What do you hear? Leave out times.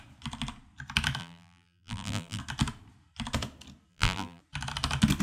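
Computer keyboard typing: quick runs of keystrokes broken by short pauses.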